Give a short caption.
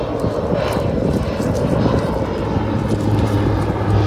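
A steady engine drone.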